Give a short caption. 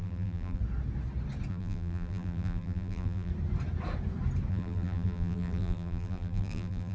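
Steady low rumble of a coach bus's diesel engine and road noise heard from inside the cabin while it drives, with scattered light clicks from the cabin.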